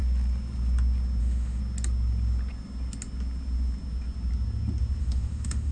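Computer mouse clicks: a handful of short, sharp clicks, several in quick press-and-release pairs, over a low steady hum.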